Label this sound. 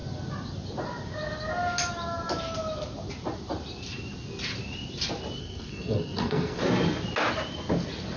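rooster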